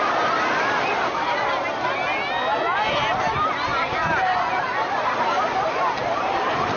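Crowd of bathers in shallow sea water, many voices chattering and calling out at once, over a steady wash of waves.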